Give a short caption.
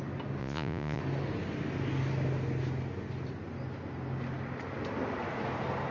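A steady, loud motor drone with slow swells, and a few sharp metal clinks of hand tools on a motorcycle engine being taken apart.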